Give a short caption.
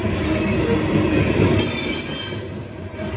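Loaded coal cars of a CSX freight train rolling past with a steady low rumble of wheels on rail.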